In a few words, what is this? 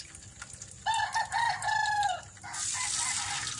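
rooster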